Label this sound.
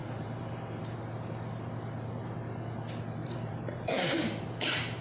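cough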